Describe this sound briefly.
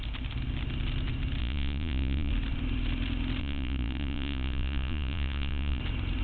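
A vehicle engine running steadily on the move, with a low rumble and road noise.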